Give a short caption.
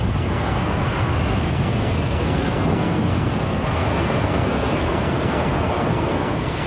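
Ocean surf breaking on the shore, a steady rushing mixed with wind buffeting the microphone.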